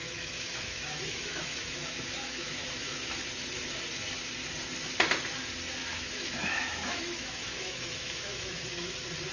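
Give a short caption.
Shrimp frying in a nonstick skillet on a gas stove: a steady, even sizzle.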